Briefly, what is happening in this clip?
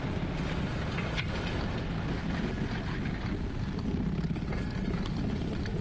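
Large farm tractor running steadily: a loud, even, deep machine noise with no pauses.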